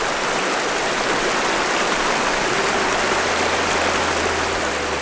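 Mountain stream rushing, a steady dense wash of water noise that eases slightly near the end.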